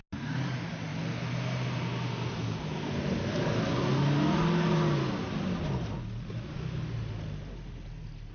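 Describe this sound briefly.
Maruti Gypsy 4x4's petrol engine labouring off-road, revved hard with its pitch rising and falling as it climbs a loose dirt slope.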